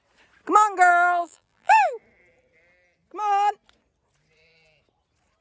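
A shepherd calling her flock of ewes in from the field: three loud, drawn-out calls, the middle one short and high with a rise and fall.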